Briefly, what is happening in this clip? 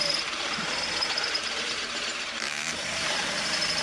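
Cordless drill boring into the metal bottom bracket shell of a bicycle frame.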